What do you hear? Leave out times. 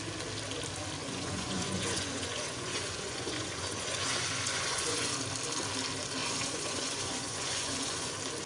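Chicken karahi masala gravy sizzling and bubbling in oil in a non-stick wok on the heat, a steady crackly fry, with the pieces being stirred.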